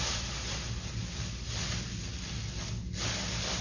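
Thin plastic grocery bag crinkling and rustling as a cat tangled in it squirms and a hand tugs at the bag, with a brief pause a little after three seconds in.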